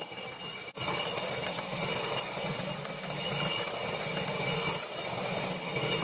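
Hand-turned stone quern grinding rice: the upper millstone turning on the lower stone with a steady grinding rumble. There is a brief break about a second in, after which it runs louder.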